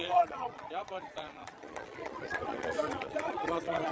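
Spectators' chatter: several voices talking over one another close to the microphone.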